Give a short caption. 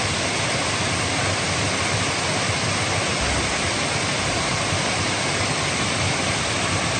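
Steady, even rush of stream water cascading down rock slabs into a pool.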